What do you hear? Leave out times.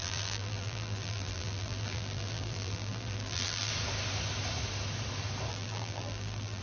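Cream sizzling in a hot frying pan as it is stirred into sautéed mushrooms and a butter-and-flour roux. The sizzle holds steady.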